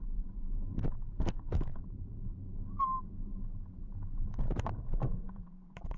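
Low steady rumble with several sharp knocks and clatters, and one short high squeak about three seconds in. The rumble stops shortly before the end. This is handling and movement noise from a camera carried on a walk with two leashed dogs.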